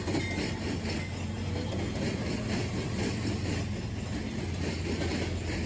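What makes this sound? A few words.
freight train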